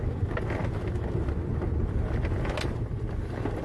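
Low, steady rumble of a car rolling slowly, heard from inside the cabin, with a couple of small clicks, the sharpest about three seconds in.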